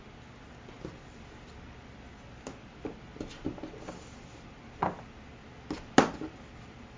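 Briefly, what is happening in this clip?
Handling noises from a tape-wrapped wire doll armature and cloth doll parts being moved about on a tabletop: a scattering of short taps, knocks and rustles.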